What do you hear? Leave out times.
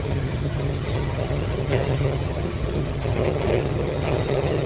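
Passenger train running along the track, heard from inside the carriage.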